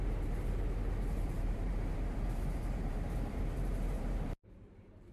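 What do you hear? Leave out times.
Diesel locomotive engine running close by: loud, steady engine noise with a deep low end.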